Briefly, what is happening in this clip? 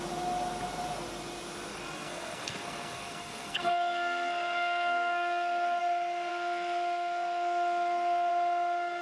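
CNC router spindle spinning up.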